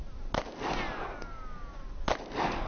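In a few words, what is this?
pistol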